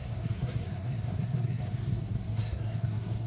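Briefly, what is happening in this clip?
A steady low engine hum, like a motor idling, with faint scattered high-pitched ticks.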